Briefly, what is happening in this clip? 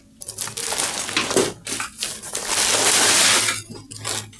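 30-liter black plastic grow bag crinkling and rustling in irregular bursts as it is pulled and peeled off a packed root ball of soil.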